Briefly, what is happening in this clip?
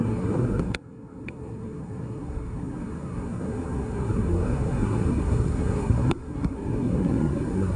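Steady low rumble of jet airliners taxiing on the airport's taxiways, broken by several abrupt cuts.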